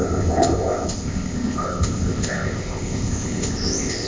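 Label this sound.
computer mouse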